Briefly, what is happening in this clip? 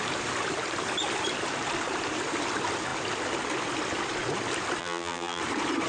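Shallow stream running and trickling over rocks, a steady wash of water. Brief splashes break through now and then as a person wades in the water.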